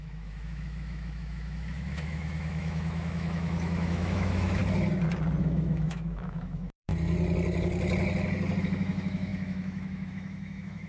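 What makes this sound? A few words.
vehicle engine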